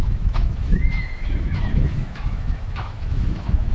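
Wind buffeting the microphone with a steady low rumble. Over it come a few scattered sharp clicks and one short, high, arching squeal about a second in.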